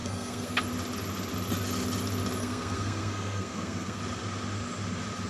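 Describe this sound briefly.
Tower crane's drive motors humming steadily from inside the operator's cab as the jib slews, with a steady high whine over a low hum and a few sharp clicks.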